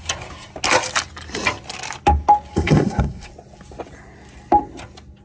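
A plastic parts packet rustling and crinkling as it is opened and a small part is fished out, with a few sharp clicks of small plastic pieces.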